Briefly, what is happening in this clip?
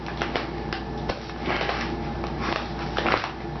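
Brown paper parcel wrapping crackling and rustling as it is handled and cut open with scissors, a dense run of short crinkles and light clicks.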